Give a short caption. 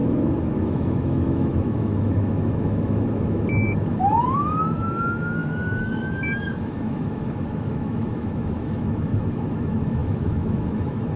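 Police siren sounding two brief rising wails.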